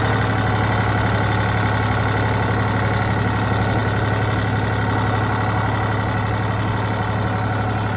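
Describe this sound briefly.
1965 Ford 3000 tractor's three-cylinder engine running steadily at a fast idle with a little throttle.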